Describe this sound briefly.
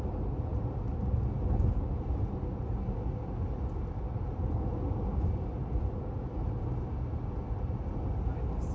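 Car cruising at highway speed, heard from inside the cabin: a steady low rumble of road and engine noise.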